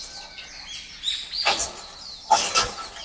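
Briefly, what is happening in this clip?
Small birds chirping over and over in short high notes.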